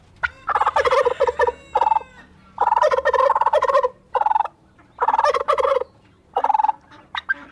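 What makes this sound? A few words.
turkey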